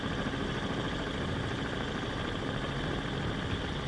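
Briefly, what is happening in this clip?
Steady whine of a multirotor drone's motors and propellers, heard close up with no change in pitch.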